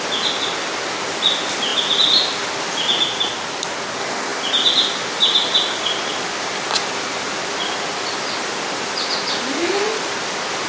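Baby chicks peeping: short, high peeps in quick little runs, over a steady background hiss, with a couple of sharp clicks.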